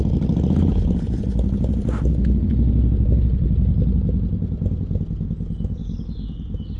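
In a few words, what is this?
motorcycle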